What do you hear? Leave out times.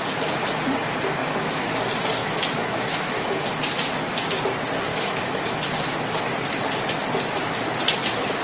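Steady rain falling: an even hiss dotted with many small, sharp drop hits.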